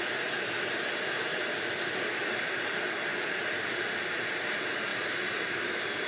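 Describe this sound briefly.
Aircraft turbine engines running with a steady loud rushing whine.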